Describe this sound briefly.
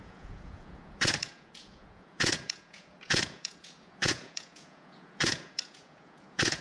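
CYMA CM.041SD6 electric airsoft gun, an MP5SD6 replica, firing single shots through a chronograph.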